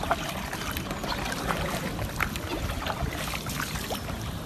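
Canoe paddles dipping and pulling through calm canal water, with small splashes, drips and scattered light clicks.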